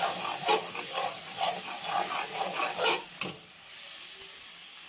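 Slotted metal spoon stirring and scraping a thick tori (ridge gourd) curry in a frying pan, while the curry sizzles in the ghee that has separated out, a sign that it is done. The stirring stops with a click about three and a half seconds in, leaving a steady sizzle.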